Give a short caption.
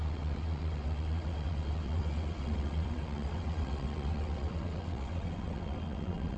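Metro light rail train (Kinkisharyo P3010) pulling into the platform, a steady low hum with running noise.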